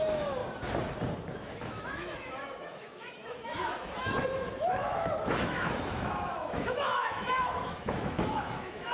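Wrestlers' bodies hitting the canvas of a wrestling ring, with a sharp thud about five and a half seconds in and a louder one near the end. Voices call out throughout.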